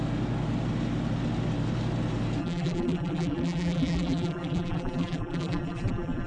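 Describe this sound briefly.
Husqvarna riding lawn mower engine running steadily while it mows tall rough grass and weeds.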